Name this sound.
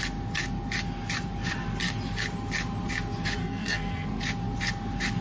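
salt grinder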